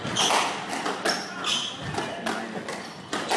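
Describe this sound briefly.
Squash being played: irregular sharp hits of ball and racquet ringing off the court walls, with a few short high squeaks and shuffling footwork in the reverberant court.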